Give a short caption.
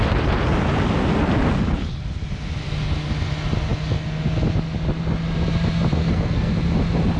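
Wind rushing over the microphone of a moving motorcycle, over the steady drone of the bike's engine at cruising speed.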